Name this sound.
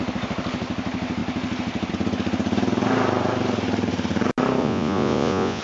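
motorcycle engine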